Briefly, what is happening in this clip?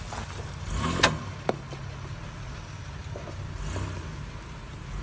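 Engine of a 3.5-litre V6 Mitsubishi Pajero running at low revs as the SUV crawls over a rocky dirt slope.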